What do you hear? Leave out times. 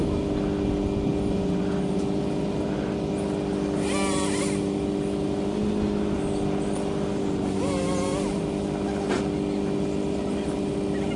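Bucket truck's engine running at a steady speed, giving an even hum with a clear pitch.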